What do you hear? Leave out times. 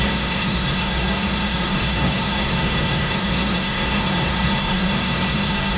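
Steady faint hiss and hum with thin, even whining tones: the electrical noise floor of tape-playback equipment with no programme sound on it.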